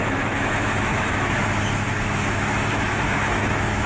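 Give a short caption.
Komatsu PC300 hydraulic excavator's diesel engine working as it loads coal into a dump truck.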